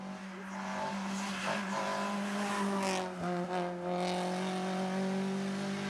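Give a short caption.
Competition cars climbing a slalom hill-climb course at full throttle, heard in three separate passes joined by abrupt edits. Each engine runs at high revs, with sudden drops in pitch at the gear changes.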